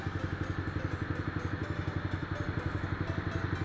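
Motorcycle engine running steadily at low speed, an even rapid pulsing throughout.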